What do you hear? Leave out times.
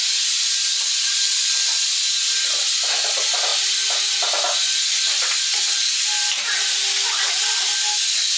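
Wooden door frame parts and pine boards knocking and clattering as they are handled on a concrete floor, in quick irregular knocks.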